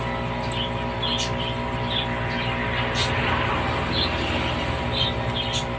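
Steady hum of an aquarium air pump, with short high chirps scattered irregularly over it.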